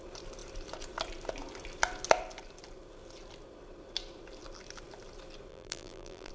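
A silicone spatula stirring a thick yogurt-and-spice marinade in a glass bowl, with wet squishing and many small taps. The spatula clinks against the glass twice in quick succession, about two seconds in, and the clinks ring briefly.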